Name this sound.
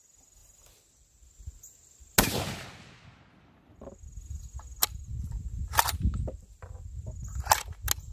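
gunshot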